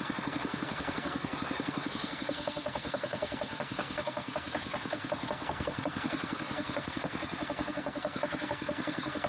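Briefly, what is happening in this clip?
Diesel engine driving a circular saw bench, running steadily with a fast, regular knocking beat, while the spinning blade rips through a length of waru wood.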